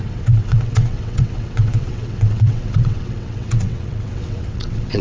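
Computer keyboard being typed on: irregular runs of keystrokes, stopping about three and a half seconds in.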